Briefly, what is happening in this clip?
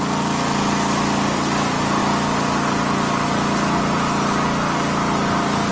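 Pressure washer running steadily, its motor humming under the hiss of the water jet striking concrete.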